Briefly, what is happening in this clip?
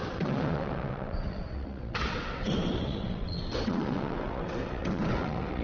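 Squash rally: a hard rubber squash ball being struck by racquets and hitting the court walls, about a dozen sharp impacts at uneven intervals, each echoing off the walls. A few short, high squeaks of court shoes on the wooden floor come between the shots.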